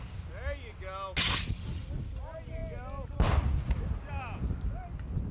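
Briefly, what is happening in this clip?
RPG-7 rocket-propelled grenade launcher firing.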